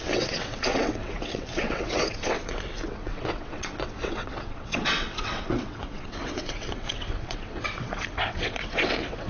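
Someone biting and chewing sauced chicken feet: a string of short, irregular crunchy clicks and mouth sounds.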